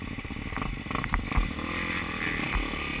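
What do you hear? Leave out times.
Motocross bike engine running at low speed, with frequent sharp clicks and rattles.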